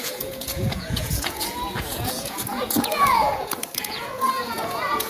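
Children playing and chattering, with scattered voices of other people in the background.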